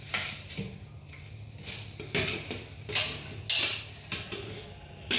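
A few scattered light knocks and clatters of a toy ball and bottles being hit and handled in play, the loudest near the end, over a low steady hum.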